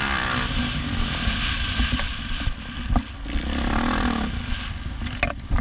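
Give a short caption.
Yamaha 450 four-stroke dirt bike engine being ridden hard, its pitch rising and falling again and again with throttle and gear changes, with a few brief drops where the throttle is chopped.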